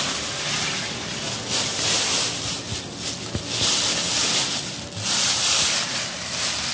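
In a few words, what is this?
dried beans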